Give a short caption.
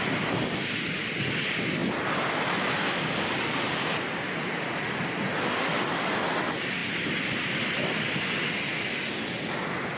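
The Devil's Throat waterfall at Iguazu Falls pouring into its gorge: a loud, steady, dense rushing noise with no break.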